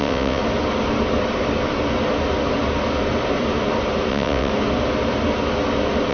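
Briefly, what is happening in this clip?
Home-built HEPA air filtration unit running steadily: its 8-inch inline duct fan pulling air through a 6-inch flexible duct and HEPA filter, a constant rush of air with a steady mid-pitched hum.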